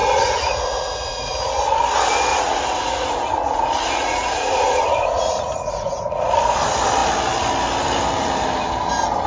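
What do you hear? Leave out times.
Electric drive and hydraulic pump motors of a 1/14-scale RC hydraulic wheel loader whining, the pitch rising and falling as it drives and works its plow through snow.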